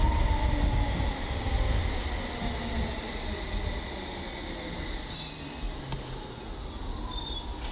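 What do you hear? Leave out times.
London Underground District line S7 Stock train braking into the platform: its motor whine glides steadily down in pitch as it slows.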